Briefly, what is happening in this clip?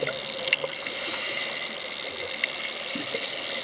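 Underwater recording of scuba diving.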